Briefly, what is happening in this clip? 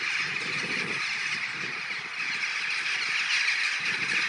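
A large mixed flock of rooks and jackdaws calling in flight, a dense, unbroken din of many overlapping calls.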